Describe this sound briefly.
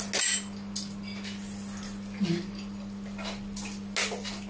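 Crab shell being cracked and pulled apart by hand, with several sharp cracks and clicks.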